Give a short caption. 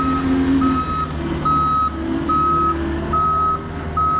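John Deere 325G compact track loader working: its diesel engine runs steadily, rising and falling in pitch.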